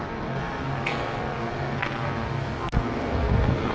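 Steady background hum and hiss with no speech. A brief dropout about three seconds in, after which low rumbling noise.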